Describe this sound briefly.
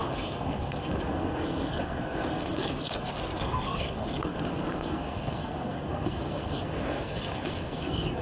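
Dandelion leaves and stems being torn by hand and laid on a plate: a dozen or so sharp snaps at irregular intervals, with soft leafy rustling between them.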